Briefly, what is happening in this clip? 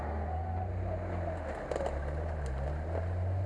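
UAZ-469 engine running hard under load while the vehicle is pulled on a tow line up a muddy slope.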